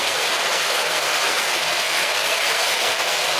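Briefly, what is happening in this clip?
Long motorized LEGO City 60197 passenger train running on plastic track: a steady rolling rattle of many plastic wheels on the rails, with the hum of its electric motors.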